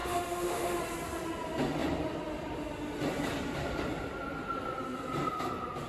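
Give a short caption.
Bombardier R179 subway train entering the station: its motors whine in several tones that slowly fall in pitch as it slows, over a steady rumble of wheels on rail with a few clacks over the rail joints.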